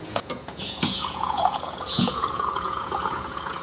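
Water running from a water dispenser's tap into a drinking glass, filling it. It starts about a second in and runs steadily.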